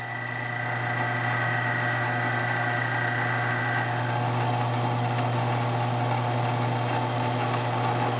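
Drill press spinning a mounted grinding point against the inside edge of a steel punch-press top jaw, taking off a thousandth or two at a time. The motor hums steadily under a grinding hiss, with a thin high whine in the first half. The low hum cuts off near the end.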